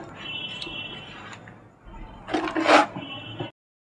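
Moist garden soil being scooped by hand and dropped into a plastic pot: soft crumbly rustling, with a louder rustle about two and a half seconds in. The sound cuts off abruptly shortly before the end.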